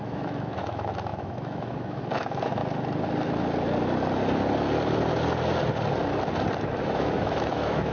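Motorcycle engine running under way, with a steady pitched drone; about two and a half seconds in it gets louder as the bike speeds up and pulls away past the car ahead.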